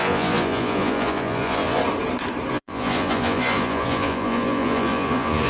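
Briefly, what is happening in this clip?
Light taps and clicks of chikuwa pieces being handled and set down on a food dehydrator's plastic mesh tray, over faint room tone.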